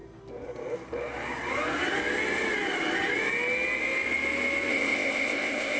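Arno Planetária stand mixer switched on about a second in, its motor whine rising in pitch, dipping briefly, then running steadily as it whips fresh cream with sugar. A single short knock comes shortly before it starts.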